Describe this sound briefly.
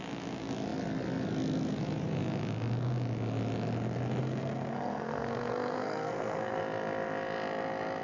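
Modified, lowered cars and small motorcycles pulling away one after another at low speed, their engines and exhausts running with revs rising and falling.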